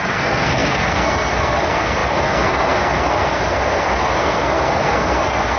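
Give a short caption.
Twelve-coach London Northwestern Railway Class 350 Desiro electric multiple unit passing through a station at speed without stopping.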